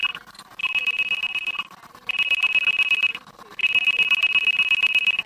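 MakerBot Replicator 2 3D printer's stepper motors whining at a steady high pitch as the print head moves, in four runs of one to two seconds with short pauses between them, stopping shortly before the end.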